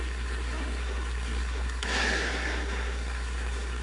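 Steady electrical mains hum, low and buzzy, with a brief faint rustle about two seconds in.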